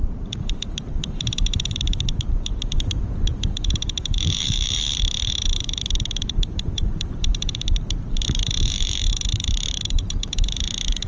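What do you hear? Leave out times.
A fishing reel's clutch giving line to a hard-running hooked barbel. It ticks in runs of rapid clicks.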